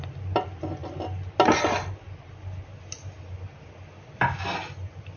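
Metal spoon scraping and clinking against a metal cooking pot as cooked rice is scooped out, with two louder scrapes, one about one and a half seconds in and one near the end.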